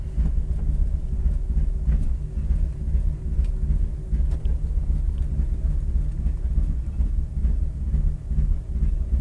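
Rally car's engine idling steadily, heard from inside the cabin, with a sudden thump near the end.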